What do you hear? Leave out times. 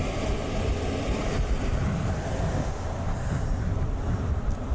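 Steady rushing noise with a heavy low rumble: wind buffeting the microphone over water running through a concrete spillway.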